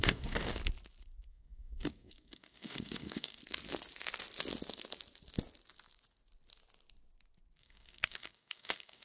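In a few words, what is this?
plastic wrap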